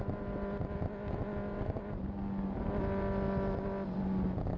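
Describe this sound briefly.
Sport motorcycle engines riding along in a group, heard from one of the moving bikes with wind on the microphone. The engine note holds steady for long stretches and drops in steps.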